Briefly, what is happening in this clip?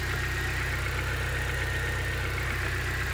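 Volkswagen Passat 1.8T (AEB) turbocharged four-cylinder engine idling steadily, heard close up from the engine bay, with a steady high-pitched whine over the engine note.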